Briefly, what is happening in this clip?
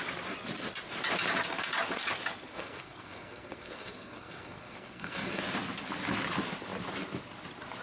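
Carport canvas cover crinkling and rustling as it is handled and pulled over the frame pole, in two spells of handling with a quieter stretch in between.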